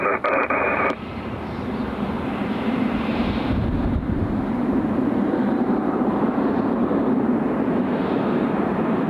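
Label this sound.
jet engine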